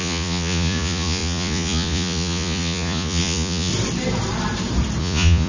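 Kitchen tap running steadily as hands are washed under it, with a couple of low bumps near the end.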